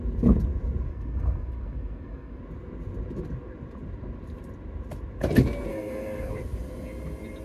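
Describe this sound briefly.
Low road and engine rumble of a car driving slowly, heard inside its cabin.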